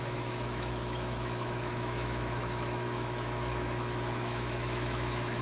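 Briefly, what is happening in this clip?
Aquarium water trickling and running steadily, over a constant low hum.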